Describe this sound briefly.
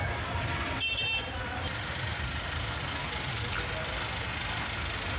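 Slow-moving tractor engines running in a crowded street.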